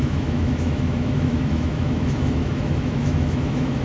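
Steady low hum with a faint hiss from the room's background, with a faint brief rustle near the end. No shot is fired.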